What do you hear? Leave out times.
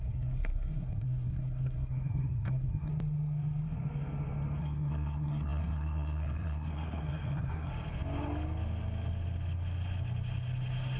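A small boat's motor running while underway, with a heavy low rumble from wind and water.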